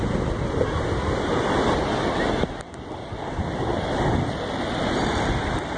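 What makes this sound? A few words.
ocean surf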